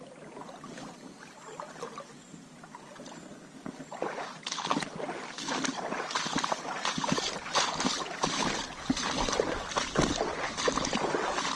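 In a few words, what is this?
water splashing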